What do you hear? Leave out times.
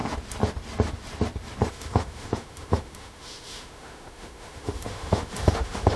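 A small dog rolling and squirming on its back on a floor.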